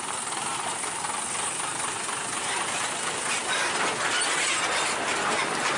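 A heavy Mitsubishi truck rolls slowly over a railway level crossing amid traffic, heard as a steady loud rushing vehicle noise. Near the end a rapid, high-pitched beeping starts.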